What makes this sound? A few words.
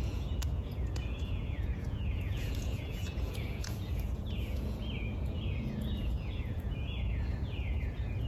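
bird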